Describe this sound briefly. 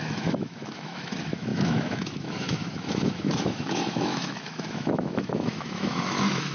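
Small ATV engines running and revving as the quad bikes drive past on icy gravel.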